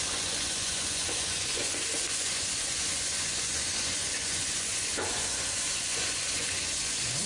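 Chicken hindquarters searing in hot oil in a sauté pan, a steady sizzle. This is the dry-heat browning stage before the braise.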